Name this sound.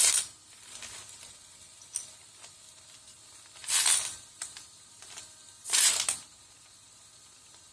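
Lego bricks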